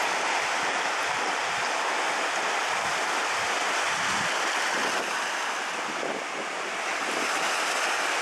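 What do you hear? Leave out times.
Ocean surf breaking and washing over a rocky lava shoreline, a steady hiss of waves.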